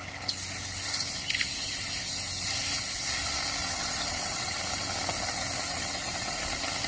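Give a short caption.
Garden-hose water spraying onto a freshly cast aluminum ingot still hot in its mold, hissing and boiling off as steam while it is quenched.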